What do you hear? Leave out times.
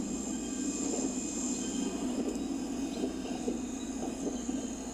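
HO scale model North Shore Line Electroliner trainset running along the track, a steady rolling rumble with many small rapid clicks from the wheels on the rails.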